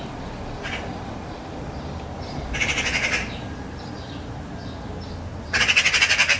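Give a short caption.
Eurasian magpie chattering.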